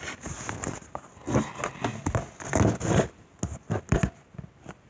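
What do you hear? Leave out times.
Handling noise: irregular clicks, taps and rustles as small plastic toys and the camera are moved about.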